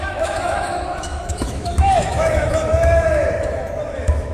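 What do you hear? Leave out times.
Basketballs bouncing on a hardwood court in a large, echoing arena, many quick thuds overlapping, with players' voices calling out over them.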